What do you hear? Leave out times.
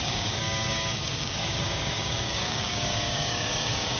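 Bambu Lab Smoke Purifier fan running steadily while a fiber laser engraves anodized aluminum, its galvo scanner whining in tones that keep changing pitch as the beam traces the design.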